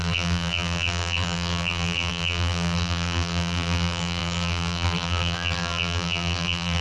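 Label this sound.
bird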